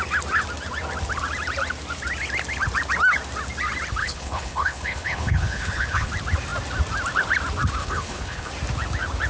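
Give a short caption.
A flock of young white domestic geese calling.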